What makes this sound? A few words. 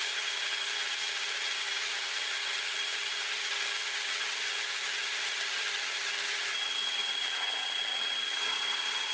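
drill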